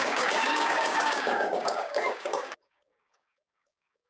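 Applause with some voices over it, cutting off abruptly just under three seconds in.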